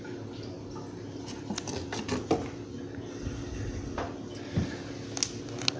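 Scattered light taps and scrapes on a cardboard box as it is handled with a cat inside, a few sharper clicks near the end, over a steady low hum.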